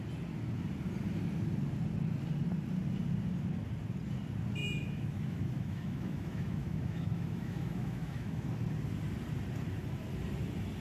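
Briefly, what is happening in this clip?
Road traffic at a level crossing, mostly motorbikes passing, heard as a steady low rumble.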